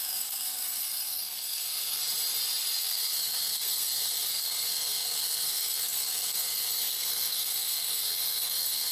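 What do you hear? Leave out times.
Hand-held angle grinder running continuously with its disc against the steel eye of a hydraulic jack's cylinder, a steady high whine.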